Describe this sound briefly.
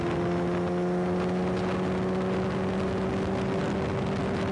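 Motorcycle engine pulling hard in a high gear at full speed.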